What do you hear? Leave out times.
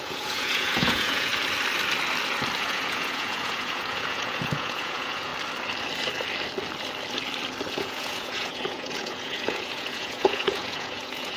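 Eggplant frying with a chili, shallot and garlic paste in a nonstick pan, sizzling steadily, with a wooden spatula stirring and now and then tapping against the pan.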